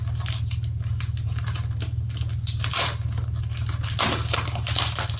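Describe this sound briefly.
Foil Pokémon TCG Generations booster pack being torn open and crinkled.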